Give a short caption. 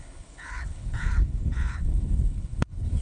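Crows cawing in short runs of about three caws, several runs in a row, over a low, uneven rumble.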